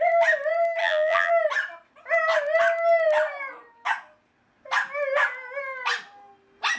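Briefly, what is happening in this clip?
A dog howling in several long, wavering bouts of high-pitched yowls, broken by short yips.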